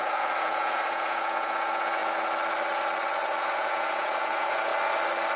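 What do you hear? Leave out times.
Eight-wheeled trial truck's diesel engine running steadily under heavy load as it crawls up a steep rocky slope.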